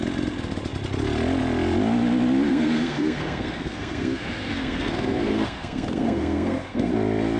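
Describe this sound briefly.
Off-road motorcycle engine heard close up from the rider's helmet, revving up and falling back over and over.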